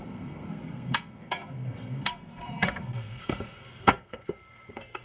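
A string of sharp clinks and knocks of kitchenware, first metal tongs against a frying pan and plate while serving stir-fried bulgogi, then a lidded glass container and a glass jar handled on a countertop. The loudest clink comes about four seconds in.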